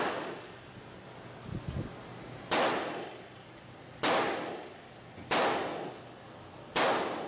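.22 pistol fired five times at an uneven pace, each shot a sharp crack followed by a ringing echo off the walls of an indoor range.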